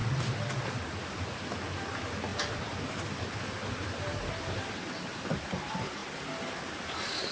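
Steady rain, an even hiss, with a single sharp tap about two seconds in.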